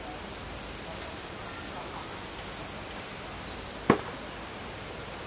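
A single sharp knock about four seconds in as a thrown steel shuriken strikes wood. Behind it runs a steady high-pitched chirring of insects, which pauses for a couple of seconds around the throw.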